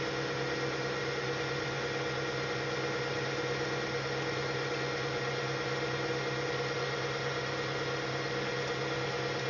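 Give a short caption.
AL-1324 centre lathe running steadily under power, its gearing giving a steady whine while it turns a round workpiece.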